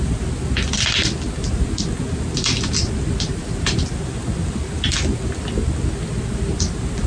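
Boiled crawfish shell being cracked and peeled by hand: a scatter of small crackles and clicks, the loudest cluster about a second in.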